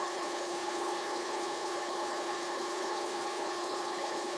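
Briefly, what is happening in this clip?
Air spray gun hissing steadily as it sprays primer, over a steady mechanical hum.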